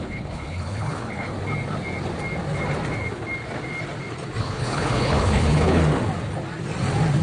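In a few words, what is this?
forklift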